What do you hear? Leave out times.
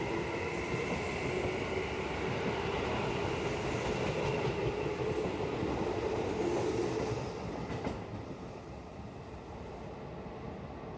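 Keisei 3400-series electric commuter train pulling out of a station.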